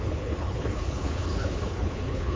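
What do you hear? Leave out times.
Steady low rumble of a moving bus heard from inside the passenger cabin, with a faint steady whine and a few small rattles.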